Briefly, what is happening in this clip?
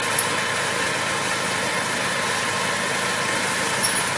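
A steady engine hum runs throughout.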